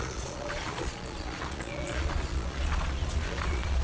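Irregular footfalls on dirt and undergrowth, with a few short chirping calls in the background and a steady low rumble on the microphone.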